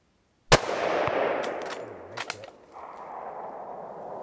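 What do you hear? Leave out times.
A single rifle shot.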